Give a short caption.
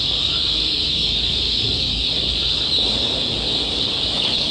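A large brood of about a hundred young chicks peeping all at once, their cheeps blending into one steady high-pitched chorus.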